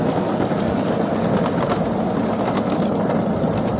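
Miniature ride-on train cars rolling along small-gauge track: a steady running noise of wheels on rail, with frequent small clicks.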